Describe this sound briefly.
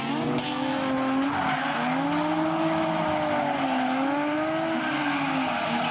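Drift cars' engines revving hard, their pitch swooping up and down again and again as the drivers work the throttle, over a continuous hiss and squeal of tires sliding sideways.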